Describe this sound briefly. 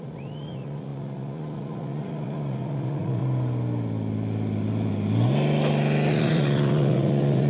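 Pickup truck engine at full throttle pulling a weight sled: its pitch sags under the load.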